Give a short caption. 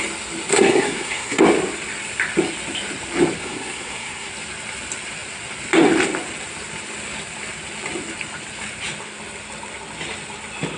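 A slotted spoon scraping and knocking against a non-stick pan as fried cabbage pakoras are lifted out of hot oil, over a faint steady sizzle. The pakoras are golden brown and done.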